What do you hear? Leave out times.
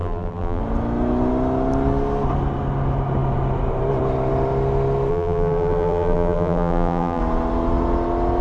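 Motorcycle engine under acceleration, its pitch climbing in several rises, each ending in a sudden drop at a gear change.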